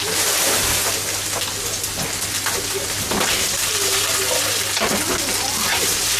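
Mushrooms and asparagus sizzling in oil in a nonstick frying pan as the pan is shaken and tossed over a gas burner, with a few sharp knocks of the pan and spatula.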